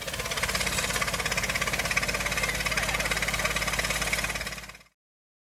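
An engine running with a fast, even beat, fading in at the start and cut off about four and a half seconds in.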